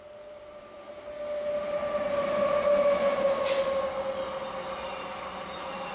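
A train approaching and passing at speed: a steady pitched tone from the locomotive grows louder, then dips slightly in pitch as it goes by. A single sharp crack comes about three and a half seconds in, followed by the steady rush of the passing train.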